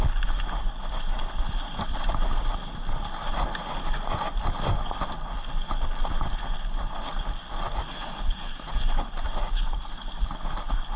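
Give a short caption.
Rocky Mountain Thunderbolt mountain bike ridden fast on a dirt forest trail: tyres on dirt and a constant rattle of clicks and knocks from the bike over bumps and roots, over a steady low rumble.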